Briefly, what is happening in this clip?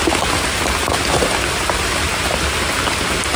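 Steady rain falling on a creek, with scattered close drops ticking near the microphone.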